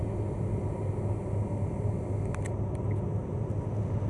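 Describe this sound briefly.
Towboat's diesel engines droning steadily across the river, with a few faint knocks of handling now and then.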